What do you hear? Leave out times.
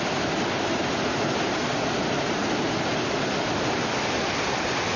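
Waterfall on a rain-swollen mountain stream, water cascading over boulders with a steady, roaring rush.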